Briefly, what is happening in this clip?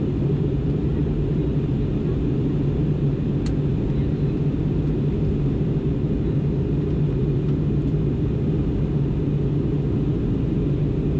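Steady cabin drone inside an Airbus A320neo airliner in descent: engine and airflow noise, a low even rumble with a stronger hum underneath, unchanging throughout.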